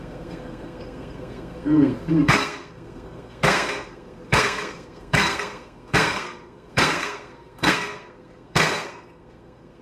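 A fist pounding a glass tabletop eight times in a steady rhythm, a little under one bang a second, each bang ringing briefly. Just before the first bang comes a short hummed "mm-mm" of enjoyment.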